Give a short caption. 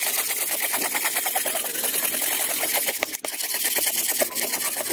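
Steel wire brush scrubbing the rusty steel blade of a handmade butcher's chopper: long runs of rapid rasping scrapes with short breaks between them.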